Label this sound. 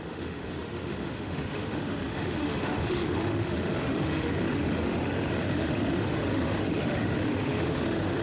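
freight train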